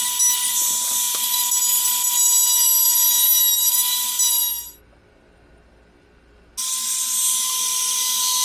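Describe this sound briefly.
Bosch Colt compact router running with a steady high whine while routing the edges of wooden cut-outs.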